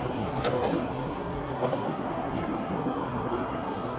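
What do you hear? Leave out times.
City street traffic: a steady wash of passing cars.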